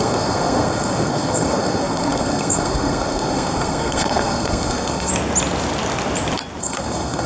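Female black-backed woodpecker pecking into a tree trunk: faint, irregular taps over steady background noise, with one sharp click near the end and a smaller one just after.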